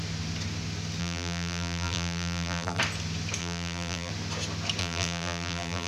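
A few light clicks and knocks of plastic and a circuit board as an HP 1005 printer's power supply board and its wiring are handled, over a steady low hum.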